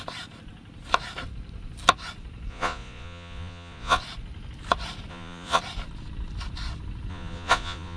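A knife cutting tomato for sambal. About ten sharp knocks at uneven intervals, over a steady low rumble.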